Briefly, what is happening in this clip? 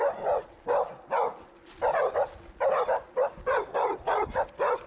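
Dogs barking hard and fast at a passing bicycle, in quick runs of barks broken by short pauses: territorial barking as they chase it along the road.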